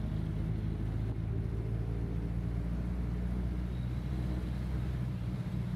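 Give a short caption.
Engine of a moving road vehicle running steadily with road noise, heard from inside the vehicle; a low hum that holds throughout.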